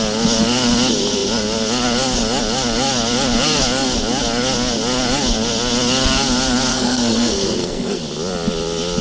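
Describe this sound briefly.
Dirt bike engine revving up and down as it is ridden hard over a motocross track, its pitch rising and falling.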